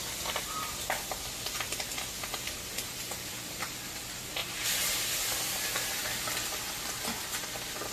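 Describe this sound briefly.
Pork head frying in a large steel wok, a steady sizzle that swells louder a few times, with scattered sharp clicks from the tongs and the crackling wood fire.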